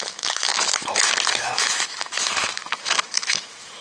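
Plastic bait package crinkling and rustling in the hands as it is opened and a soft-plastic creature bait is pulled out, in quick irregular crackles that stop a little before the end.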